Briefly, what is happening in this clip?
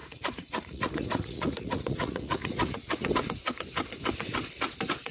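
Hands squeezing and working a wet cloth bundle in a pot of liquid.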